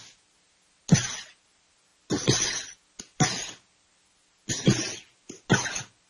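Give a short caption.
Short called counts alternating with the slaps and thuds of children falling backward onto tatami mats in ushiro ukemi breakfalls.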